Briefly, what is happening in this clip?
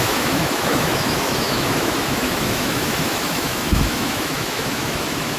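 Steady rushing of a mountain stream.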